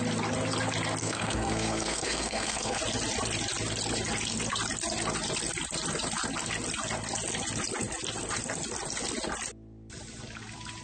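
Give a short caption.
Pempek fish cakes deep-frying in hot oil in a wok.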